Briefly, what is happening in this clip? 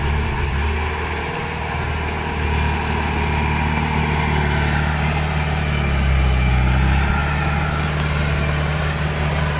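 Komatsu D31EX crawler bulldozer's diesel engine running steadily as it works the soil.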